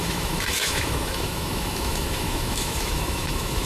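Low steady rumble with one sharp knock a little under a second in and a few faint ticks.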